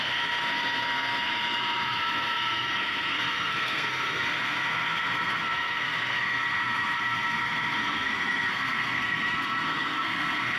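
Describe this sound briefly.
HO scale model freight train of double-stack container cars rolling past on the track.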